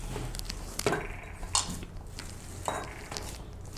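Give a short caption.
Hand squishing and kneading a soft mash of boiled potatoes and green pigeon peas in a stainless steel bowl, working salt through it. Scattered light clicks and knocks come from hand and bangles against the bowl.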